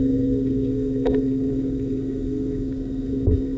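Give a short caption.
Steady low hum of reef-aquarium pumps, heard underwater through the camera's waterproof housing. A few short sharp knocks come over it.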